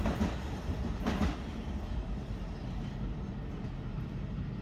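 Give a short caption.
R160B subway train with Siemens propulsion pulling out: the traction motors sing several steady tones.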